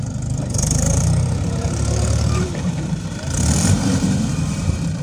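Diesel tractor engines idling together in a steady low rumble. Two short bursts of hiss break over it, about a second in and again past three and a half seconds.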